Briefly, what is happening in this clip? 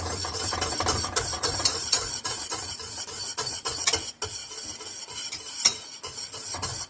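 Wire whisk stirring a milky white sauce in a stainless steel saucepan: a steady swishing with frequent light clicks of the wires against the pan.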